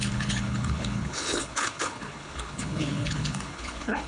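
Eating sounds: a mouthful of lomi noodles being chewed, with sharp clicks of a metal fork and spoon against a glass bowl, three in quick succession about one and a half seconds in. A short murmur of the voice comes near the end.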